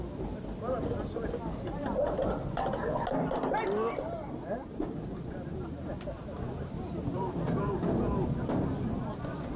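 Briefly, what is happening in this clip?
Indistinct talk and chatter of spectators close to the microphone.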